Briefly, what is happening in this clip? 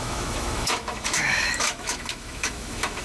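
Steel pliers clicking and scraping on the metal spade terminals of an old air-conditioner contactor as its wires are pulled off one at a time, in a dozen or so sharp clicks over a steady low rumble.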